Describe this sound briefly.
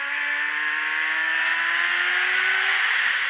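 Sport motorcycle engine heard from an onboard camera under heavy wind rush.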